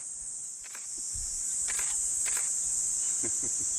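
Steady, high-pitched insect chorus, a continuous shrill drone, with a few faint clicks on top.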